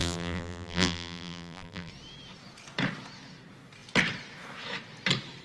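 A held horror-score chord fades out, followed by a quiet run of sharp knocks or clanks about once a second, with a couple of faint high squeaks between them.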